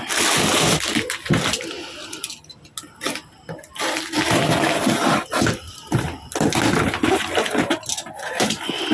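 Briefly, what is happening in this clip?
Packaging being unpacked by hand.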